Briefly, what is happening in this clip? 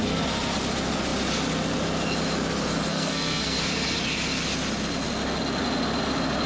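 Portable band sawmill running steadily under load as its band blade cuts across a bundle of upright log sections, slicing off wood cookies.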